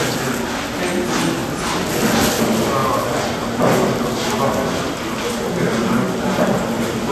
Office ambience
An open office building with sounds of people walking, talking and working with office materials.